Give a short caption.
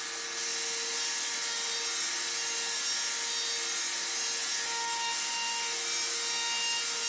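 Table-mounted wood router running at full speed with a loud, steady high whine. A 1/8-inch round-over bit is rounding over the edges of small wooden rails.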